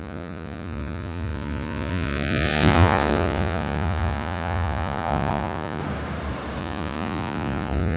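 Street traffic on a wet road: tyre hiss from passing vehicles swells about two and a half seconds in and again near the end, over a low engine rumble that eases off about halfway.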